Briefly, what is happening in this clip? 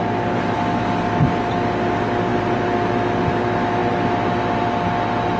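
2001 Carrier 5-ton straight-cool air conditioner's outdoor condensing unit running.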